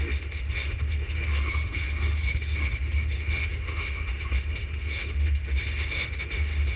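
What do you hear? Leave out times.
An ATV engine running steadily, as heard while riding, with a constant low hum and no pauses or speech.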